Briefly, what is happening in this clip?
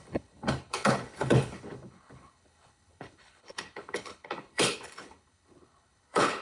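Plastic cowl trim panel tabs and clips being pried and unhooked: irregular sharp snaps, clicks and knocks of hard plastic, in clusters with pauses.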